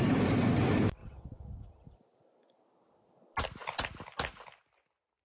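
Steady fan noise of a commercial kitchen's ventilation, cut off about a second in. After a pause, a handgun is fired three times in quick succession, the shots under half a second apart.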